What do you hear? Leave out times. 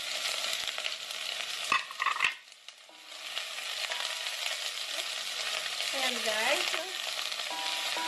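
Chopped onions sizzling in hot oil in a nonstick pot while a spatula stirs them.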